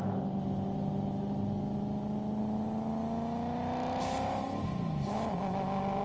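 Swapped-in Ferrari/Maserati F136 V8 in a BMW M3 accelerating, its note climbing steadily for about five seconds. A short hiss comes just before the revs drop suddenly, and the engine then runs on at a steady note.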